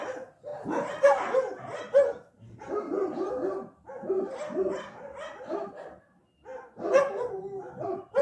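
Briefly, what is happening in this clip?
Dog barking over and over.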